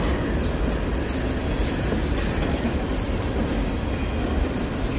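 A fillet knife slicing along a striped bass's backbone, with a few faint, brief high scrapes of the blade on bone about a second or two in, over a steady low rumble of background noise.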